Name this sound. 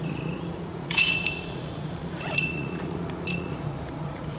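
disc golf basket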